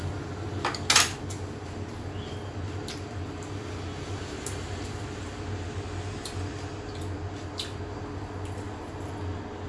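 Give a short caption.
Tableware clinking now and then during a meal: utensils tapping on plates or bowls.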